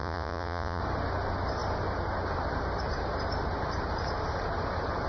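Steady low hum under an even hiss, with no change in level.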